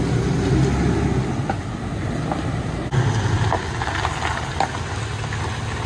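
Pickup truck driving slowly past on a gravel road: low engine running with tyres crunching over gravel, and a couple of sharp stone pops about three and a half and four and a half seconds in.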